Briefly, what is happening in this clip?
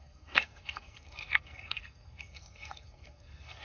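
Macaques eating: faint, irregular crunching and clicking of chewing.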